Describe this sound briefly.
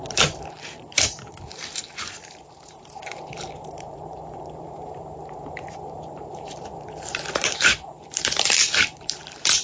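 Thick slime being kneaded and squeezed by hand.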